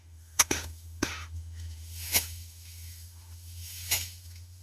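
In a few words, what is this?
dry stalks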